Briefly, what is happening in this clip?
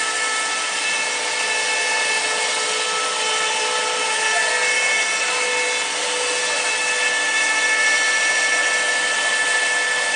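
Double-screw extruder pelletizing line running.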